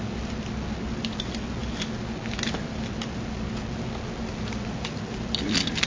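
A few light, sharp clicks and taps of small hard plastic parts being handled, then a quick cluster of clicks near the end, over a steady low room hum.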